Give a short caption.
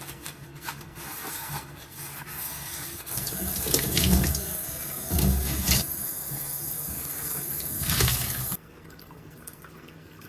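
Plastic parts of a pet water fountain being rinsed and scrubbed by gloved hands in a stainless steel sink, with water splashing and parts clattering.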